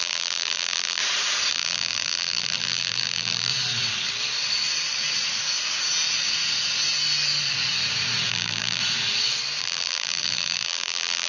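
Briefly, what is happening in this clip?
Angle grinder running and grinding down a bus seat's floor bolt, throwing sparks; a steady gritty hiss with a high whine.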